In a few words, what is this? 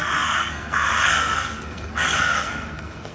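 crow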